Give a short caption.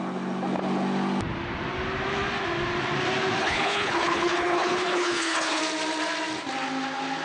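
Lamborghini race car engine at high revs.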